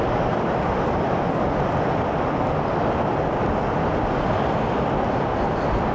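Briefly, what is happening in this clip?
Steady rumbling noise of a jet airliner and de-icing trucks on the apron, running without a break.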